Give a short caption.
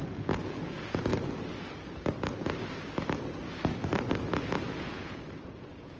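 Fireworks display: aerial shells bursting in a long series of sharp bangs, each trailing off in a rumble, with clusters of quick cracks.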